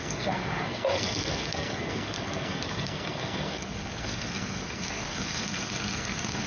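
Rounds of frozen egg frying in hot oil in a non-stick pan: a steady sizzle that turns brighter about three and a half seconds in, with one sharp tap about half a second in.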